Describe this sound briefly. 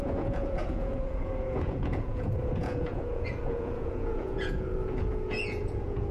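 JR 211 series electric train under way: the traction motor and gear whine falls slowly in pitch as the train slows, over a steady running rumble. Scattered clicks and knocks come from the wheels on the track.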